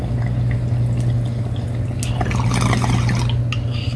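Water bubbling and gurgling in a glass bong as cannabis smoke is drawn through it, loudest between about two and three and a half seconds in, over a steady low hum.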